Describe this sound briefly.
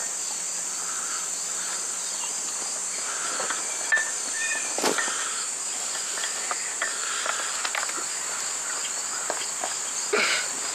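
Steady high-pitched chorus of crickets, with a few sharp metallic clicks and knocks of steel tongs and hot rebar against the anvil and its bending post.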